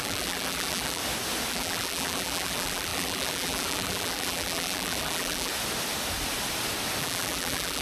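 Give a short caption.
Waterfall inside a cave, swollen by heavy rain, gushing with a steady, loud rush of falling water.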